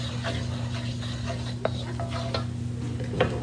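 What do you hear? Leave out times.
Wooden spoon stirring a caramelizing mixture in a steel wok, scraping the pan with a few sharp knocks against its side.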